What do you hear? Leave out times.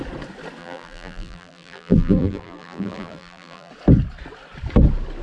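A canoe being paddled: paddle strokes swishing and splashing in the water, with a few sharp knocks inside the canoe.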